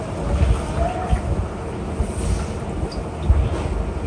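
A wet foam sponge squeezed by hand into a glass bowl, water dripping and trickling out of it, among low bumps and rumble from hands handling the bowl and plastic mat.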